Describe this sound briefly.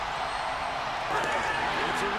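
Basketball arena crowd noise from a game broadcast, with the ball being dribbled on the hardwood and occasional short knocks.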